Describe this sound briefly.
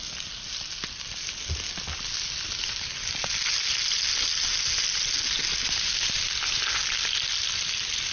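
Seasoned chunks of trout frying in melted lard in a small pan over a campfire.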